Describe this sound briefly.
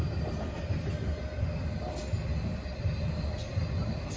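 Covered hopper cars of a long freight train rolling past close by: a steady low rumble of steel wheels on rail.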